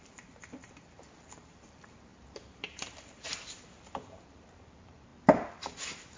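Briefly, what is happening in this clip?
Plastic squeeze bottle of thin acrylic paint being squeezed and poured.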